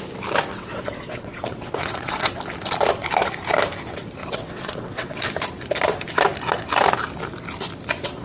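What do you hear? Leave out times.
A dog eating dry kibble from a stainless steel bowl: irregular crunches as it chews, and clicks of kibble knocking against the metal bowl.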